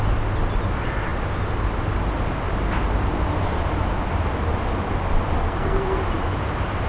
Ambience - morning - window - city - calm - pigeon
Morning ambience at a city window with occasionnal pigeons.
ambiance, ambience, birds, calm, city, field-recording, morning, pigeon, town, window